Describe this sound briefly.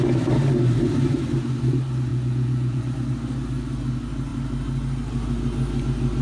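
2000 Ford Mustang GT's 4.6-litre V8 heard from behind the car through a cat-back exhaust with new 2.5-inch Thrush welded mufflers.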